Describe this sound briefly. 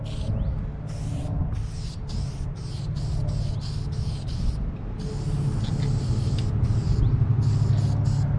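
Aerosol spray paint can hissing in many short bursts and a few longer sprays, with brief silences between, over a low steady hum.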